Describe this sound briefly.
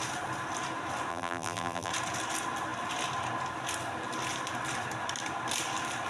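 Large sheets of printing paper crackle and rustle as a stack is lifted and handled.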